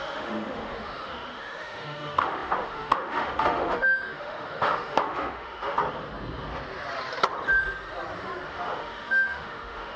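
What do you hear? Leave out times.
Electric 1/12-scale GT12 radio-controlled cars racing on a carpet track: high motor whine rising and falling as the cars accelerate and brake, with many sharp knocks of cars striking the track barriers.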